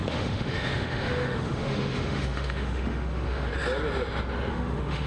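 Motorcycle engine idling steadily, its low hum dropping slightly in pitch about halfway through.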